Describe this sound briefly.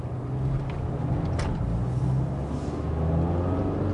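A 2016 Mazda CX-5's engine accelerating, heard from inside the cabin with its throttle response sharpened by a Sprint Booster pedal controller in sport mode.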